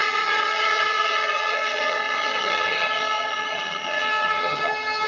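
Several plastic fan horns blown together in long, steady, unbroken notes, a chord of held tones that shifts slightly midway.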